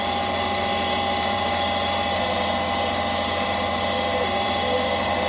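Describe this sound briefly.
Small bench lathe running at a steady speed with a steady motor whine while a small drill is fed into the spinning work from the tailstock.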